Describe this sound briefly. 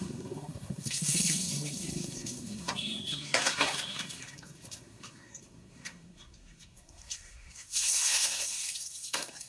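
Water poured from a plastic bucket over a child and splashing onto a tiled floor, in two main pours with running and dripping water between them.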